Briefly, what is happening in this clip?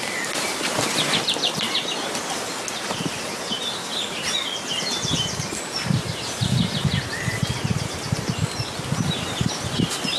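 Small songbirds chirping and trilling in the background.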